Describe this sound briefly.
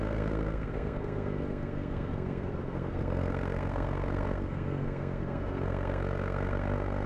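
Bajaj Dominar 400 single-cylinder engine running at highway speed through Akrapovic-style slip-on mufflers, with the catalytic converter replaced by a resonator.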